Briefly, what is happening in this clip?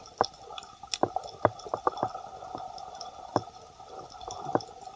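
Muffled underwater sound picked up through a waterproof camera housing: irregular crackling clicks over a dull sloshing of water.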